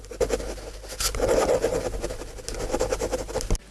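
Pencil scratching on paper in quick, irregular strokes, as of sketching and hatching lines. It cuts off suddenly just before the end.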